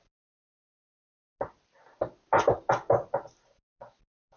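A quick series of short knocks and taps, about eight over two seconds, starting about one and a half seconds in: a pie pan bumping on a wooden cutting board as the rolled dough is pressed into it by hand.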